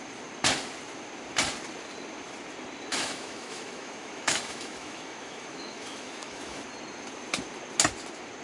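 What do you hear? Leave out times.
Machete chopping bamboo: about nine sharp strokes at uneven intervals.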